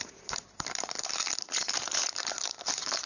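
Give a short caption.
Metallic foil trading-card booster-pack wrapper being torn open and crinkled by hand, a dense run of sharp crackling rips.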